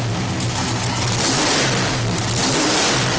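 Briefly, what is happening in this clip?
Naturally aspirated, carbureted 665 cubic inch big-block V8 stroker running hard on an engine dyno, very loud, its pitch wavering with the revs.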